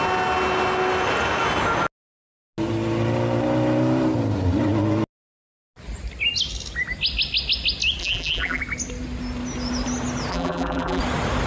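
Birds chirping: a quick run of high, repeated chirps and short rising calls about halfway in, over a steady background hum. Before that, two short clips of other pitched sound, each cut off abruptly to silence.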